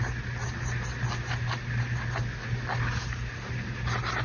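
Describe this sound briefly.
Mechanical pencil sketching on a paper notepad.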